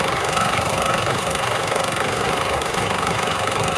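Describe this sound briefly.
A steady, unchanging mechanical drone like an idling engine, holding one even level and pitch throughout.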